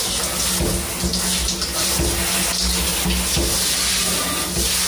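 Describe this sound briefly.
Hand-held shower running, a steady hiss of water spray hitting the floor and walls of a small shower booth.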